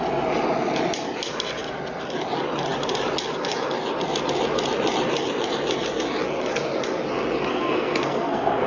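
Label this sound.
hair dryer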